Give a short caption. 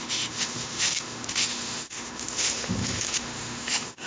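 Black tape being wrapped by hand around small wires, giving faint, irregular crackling and rustling. A steady low hum runs underneath.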